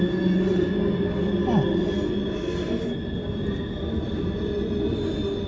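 Freight cars of a CSX mixed freight train rolling steadily past a grade crossing, a continuous rumble of wheels on rail with a steady high-pitched wheel squeal over it, typical of wheels on a curve such as the wye. Heard from inside a car stopped at the crossing.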